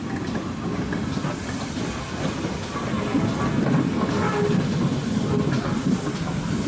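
GWR 2-6-2T small 'Prairie' tank steam locomotive No. 5542 running slowly toward the listener, louder about halfway through, with knocks from its wheels on the rails.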